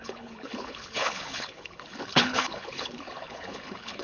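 Water splashing and sloshing as a man swims and dives beside a wooden boat, with a short sharp knock about two and a half seconds in.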